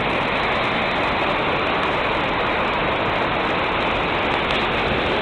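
Waterfall plunging into its pool: a loud, steady rush of falling water.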